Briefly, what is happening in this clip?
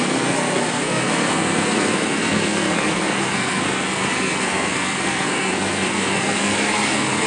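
Vehicle engine running under steady road and wind rush while driving. Its note climbs slowly in pitch as it accelerates.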